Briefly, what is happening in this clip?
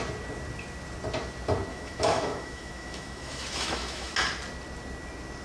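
Wire deep-fryer basket clanking against the stainless steel fryer as it is lifted out and tipped, with fried breaded pickles tumbling onto a paper-towel-lined metal pan. A scatter of separate knocks and rattles.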